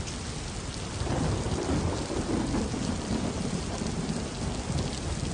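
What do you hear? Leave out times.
Steady rain falling.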